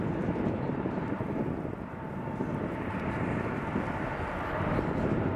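Jet engines of a Boeing 737 running as the airliner rolls down the runway, heard from behind as a steady, loud rush, dipping slightly about one and a half seconds in.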